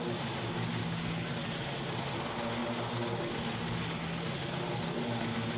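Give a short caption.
A small engine of lawn-care equipment running steadily at a constant speed.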